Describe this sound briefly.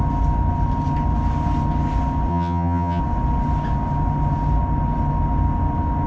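Steady low engine rumble of a passenger ferry heard from on board, with a constant high whine above it.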